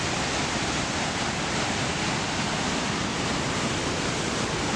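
Steady, even roar of Victoria Falls' falling water and drifting spray.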